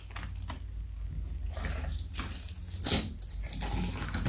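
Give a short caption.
Hands squishing and kneading a thick batch of slime studded with foam beads and sprinkles, giving irregular crackles, crunches and wet pops.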